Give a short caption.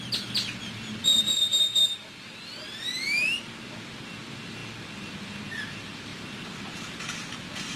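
Great-tailed grackle calling: several bouts of sharp, upward-sliding whistles.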